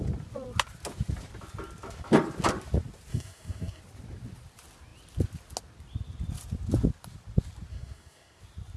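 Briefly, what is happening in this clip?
Handling noise from a leafy tree branch carrying a bee swarm being moved: leaves rustling, with irregular knocks, clicks and low thumps.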